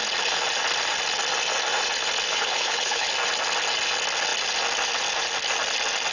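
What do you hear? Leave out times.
Electric stand mixer comes on at once and runs steadily, its twin beaters turning through cake batter in a glass bowl as boxed cake mix is beaten into eggs, water and oil.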